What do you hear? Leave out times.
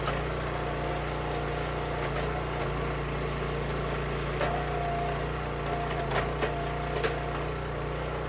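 Small gas engine of a hydraulic log splitter running steadily while the wedge splits firewood, with occasional sharp cracks and knocks as the wood splits apart and pieces are handled.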